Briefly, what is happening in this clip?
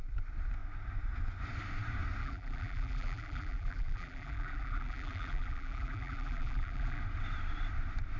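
Wind buffeting the microphone as a skier travels downhill, with a steady low rumble and the scraping hiss of skis on packed snow.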